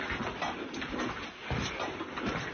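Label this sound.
footsteps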